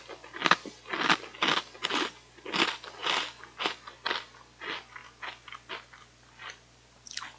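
A person chewing crunchy food close to the microphone: a run of short, irregular crunches, two or three a second, thinning out near the end.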